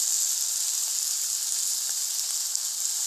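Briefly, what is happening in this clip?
Goat blood poured into hot oil and fried small onions in a clay pot over a wood fire, sizzling loudly.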